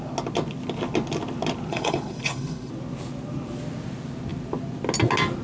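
Small irregular clicks and ticks of a screwdriver bit turning a Torx screw out of a laptop's metal heat spreader, with a cluster of louder clicks about five seconds in.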